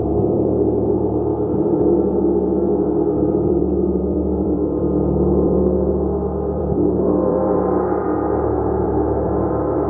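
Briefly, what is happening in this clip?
Gong played continuously as a sustained wash of many layered, ringing overtones, steady and loud without breaks.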